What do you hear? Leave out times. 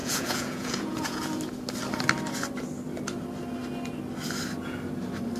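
Duct tape being handled, folded and pressed between the fingers, giving intermittent crinkling and rustling in short clusters over a steady low hum.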